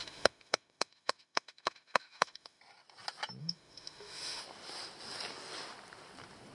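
Knife working a stick of kindling: a quick run of about ten sharp wooden knocks, roughly four a second, then a few softer clicks and a rustling scrape.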